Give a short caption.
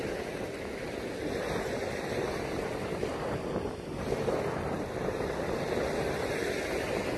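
Lake Michigan waves washing up on a pebbly beach, a steady rushing that swells now and then, with wind buffeting the microphone.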